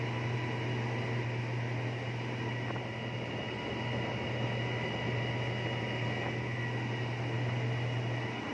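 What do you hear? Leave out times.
Outboard motor of a speedboat running steadily at speed, a constant low drone, with the rush of water from the churning wake.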